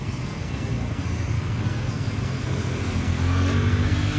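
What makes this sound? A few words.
vehicle engine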